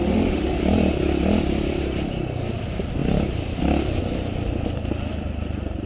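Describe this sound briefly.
Vintage motocross motorcycle engine running under racing throttle, rising and falling, with clattering and scraping.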